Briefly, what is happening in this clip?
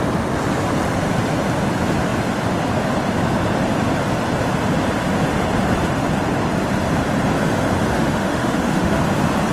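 A rocky river's water rushing over small falls and ledges into foamy pools.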